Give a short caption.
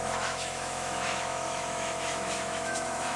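A steady mechanical hum with a hiss over it, broken now and then by brief knocks.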